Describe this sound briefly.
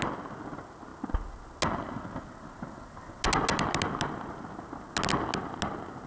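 Aerial firework shells bursting.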